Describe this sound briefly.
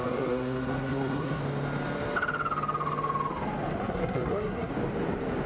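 Car engine heard from inside the cabin under hard track driving.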